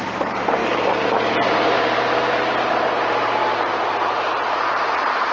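V8 engine of a third-generation Pontiac Firebird Trans Am running steadily at a distance, its low note fading out as the car drives away.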